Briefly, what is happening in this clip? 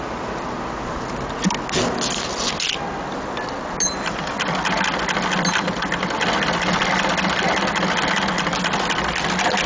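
Hand-cranked Singer 99K sewing machine stitching through denim: a fast, even run of mechanism clicks that grows faster and louder.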